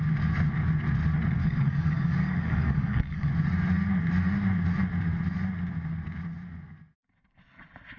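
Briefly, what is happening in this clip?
Snowmobile engine running under way, heard close up from a camera on its hood.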